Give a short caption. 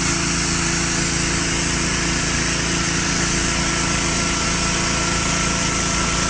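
Pressure washer running steadily: an even motor hum under the hiss of the fan spray.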